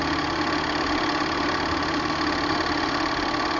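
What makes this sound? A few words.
film projector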